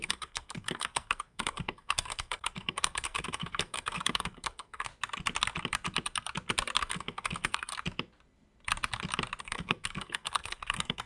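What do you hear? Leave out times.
Stock Thunderobot K104 full-size mechanical keyboard being typed on: linear red switches in a tray-mounted plastic case with PBT double-shot cherry-profile keycaps.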